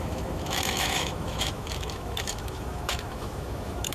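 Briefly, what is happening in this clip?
Plastic airsoft AK-74 magazine being handled, a thumb working at its feed lips to push out the BBs still loaded in it: scattered small clicks and rubbing.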